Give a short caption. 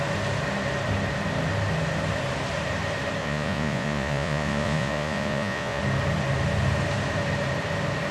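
Dark ambient dub track built from processed field recordings: a dense, fluctuating low rumble under steady held tones.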